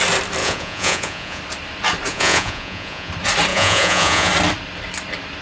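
A framed photo and its cardboard box being handled: a few short scrapes and rustles, then a longer scraping rub of about a second starting near three and a half seconds in.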